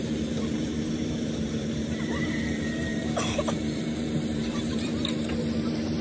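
A machine's steady low hum, with two faint clicks, one about halfway through and one near the end.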